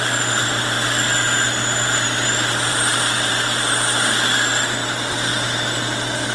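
Electric drill running steadily as a long bit bores the draw hole into a soapstone pipe blank, with a quiet steady hum and a thin high whine that wavers up and down in pitch.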